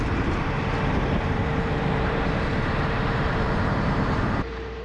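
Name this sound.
boat engine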